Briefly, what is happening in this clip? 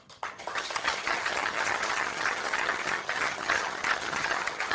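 Audience applauding with many hands clapping.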